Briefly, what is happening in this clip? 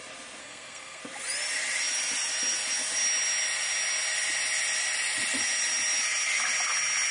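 Small battery-powered electric air pump inflating a sleeping pad, running with a loud, steady high whine.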